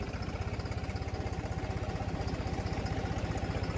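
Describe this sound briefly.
New Holland 3630 tractor's three-cylinder diesel engine running steadily under the driver's seat as the tractor pulls away and rolls slowly onto the road.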